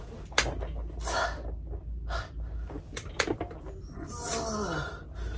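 A man's hard breathing while straining through Bulgarian split squats beyond failure: forceful exhales and a short grunt that drops in pitch near the end, with a few light knocks in between.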